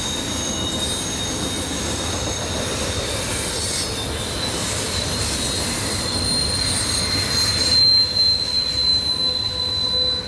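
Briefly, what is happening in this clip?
Freight train rolling through a tight curve, its wheel flanges squealing against the rail in a steady high-pitched tone over the low rumble of the cars.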